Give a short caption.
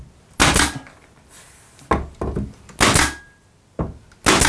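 Pneumatic finish nailer firing nails through the head trim into the wall framing.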